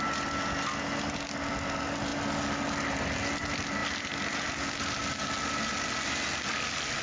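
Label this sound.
excavator brush cutter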